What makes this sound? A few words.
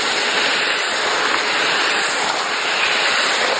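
wind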